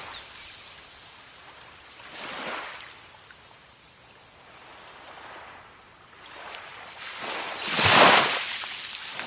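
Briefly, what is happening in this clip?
Small sea waves breaking and washing up a beach.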